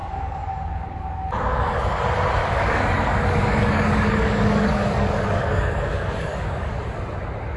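Semi tractor-trailers passing on a highway: steady diesel engine and tyre noise with a faint steady whine, swelling in the middle as a truck goes by. The sound changes abruptly about a second in and again near the end.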